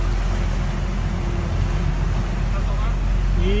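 A boat's engine running steadily, a loud, even low rumble.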